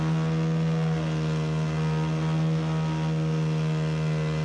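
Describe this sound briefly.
Honda Titan 150 single-cylinder four-stroke motorcycle engine driving a mini jet boat at speed.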